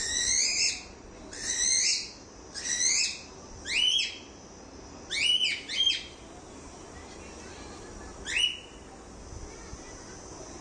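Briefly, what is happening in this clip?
Cockatiels calling.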